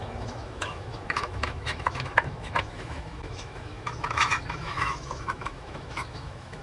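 Small metal parts clicking and rubbing as a thin steel drive shaft is fed through a brass shaft tube and fitted to a model boat's motor mount. There are scattered sharp clicks from about half a second in, then a denser run of clicks and scraping past the middle.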